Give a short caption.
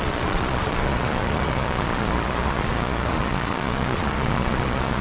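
Steady rushing roar of a swollen, muddy river in flood.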